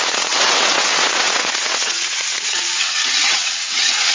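Chopped onions sizzling and crackling in hot mustard oil in a large metal pot, a little louder about half a second in. A ladle stirs them toward the end.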